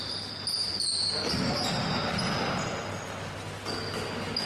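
Basketball shoes squeaking again and again on a hardwood court in short, high squeaks, with a basketball bouncing on the floor in a cluster of dull thuds about two seconds in.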